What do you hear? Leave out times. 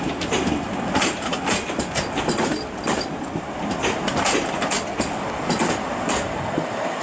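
Passenger train running through the station, its wheels clattering over rail joints and points in a rapid, uneven run of clicks over a broad rumble.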